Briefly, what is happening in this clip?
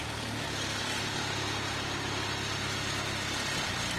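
Diesel engine of a Donkey M13-5K truck-mounted forklift running, its speed rising and falling as the operator works the controls.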